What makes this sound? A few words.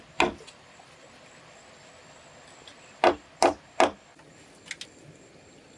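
tool on wood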